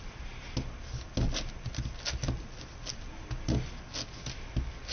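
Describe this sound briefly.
MoYu Meilong 10x10x10 cube being turned one-handed during edge pairing.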